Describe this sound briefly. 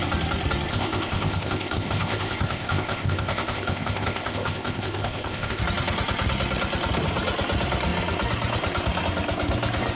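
Small single-cylinder diesel engine on a walk-behind hand tractor, running steadily with a fast, even chugging beat.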